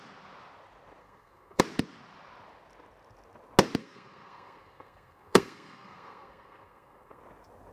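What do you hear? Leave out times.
A 200-gram consumer firework cake firing its shots into the sky.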